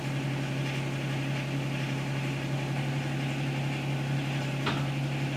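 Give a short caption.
Yanmar SA424 compact tractor's three-cylinder diesel engine idling steadily.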